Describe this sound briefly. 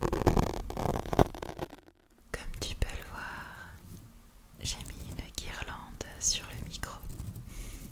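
Long fingernails scratching and rubbing a foam microphone windscreen right against the microphone, in long stretches broken by short pauses.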